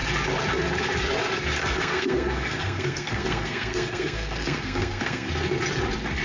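A long spoon stirring ice and watermelon agua fresca in a large glass jar: liquid sloshing and swirling, with ice cubes knocking against the glass, the sharpest clink about two seconds in.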